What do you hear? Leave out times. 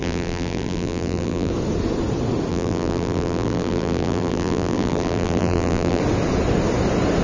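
Steady rush of sea surf and wind.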